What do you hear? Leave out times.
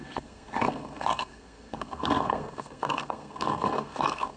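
Ice cubes clinking and rattling against the walls of a stainless steel tumbler of iced coffee as it is stirred with a straw, in irregular bursts.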